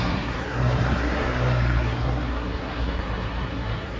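Cars passing on the road alongside: engine hum and tyre noise that swell about a second in, then fade away.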